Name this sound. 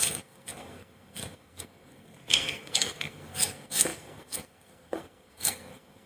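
vegetable peeler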